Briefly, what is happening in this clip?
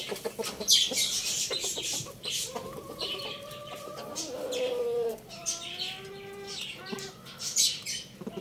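Chickens making short clucking calls, over a scatter of clicks and scratches from pecking at the dirt-and-straw floor.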